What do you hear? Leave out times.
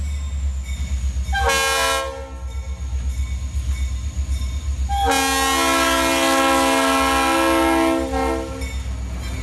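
Diesel freight locomotive's multi-tone air horn sounding the grade-crossing signal, long, long, short, long, over the steady deep rumble of the diesel engines; the last long blast is the loudest as the locomotives pass. After it, the freight cars roll by with their wheels clicking over the rail joints.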